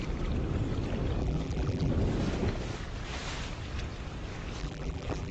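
Low rumbling background ambience with no words, swelling a little in the middle and easing off, with a faint click near the end; the film's audio plays backwards.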